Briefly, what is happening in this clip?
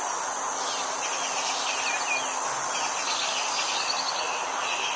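Summer insect chorus: crickets trilling steadily in a dense high-pitched chorus. Scattered bird calls come through all along.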